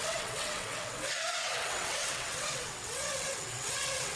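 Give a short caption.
FPV quadcopter on 2306 1700 kV motors and a 6S battery flying in a concrete parking garage, its motor-and-prop whine wavering up and down in pitch with the throttle.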